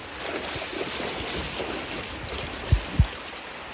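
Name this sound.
stream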